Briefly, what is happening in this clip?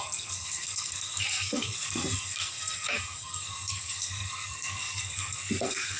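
Sliced onions sizzling in hot oil in an aluminium pot, stirred with a wooden spoon that knocks against the pot a few times.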